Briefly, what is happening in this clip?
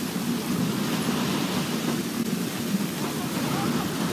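Steady rushing hiss of water spraying onto a wash plant's rubber conveyor belt as wet rocks ride along it, with the plant's machinery running underneath.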